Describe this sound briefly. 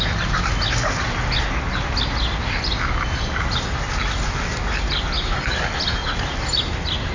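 Small dogs (pugs and a Boston terrier) playing.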